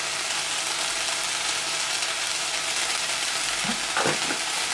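Sliced onions frying in oil in an enamelled cast-iron pot: a steady sizzle, with a few short knocks near the end.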